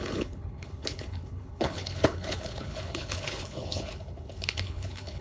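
Plastic water bottles knocking and their shrink-wrap crinkling as a bottle is pulled from a case of bottled water, in a run of irregular clicks and taps with one sharper knock about one and a half seconds in.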